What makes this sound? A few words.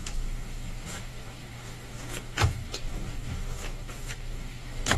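card pack wrapper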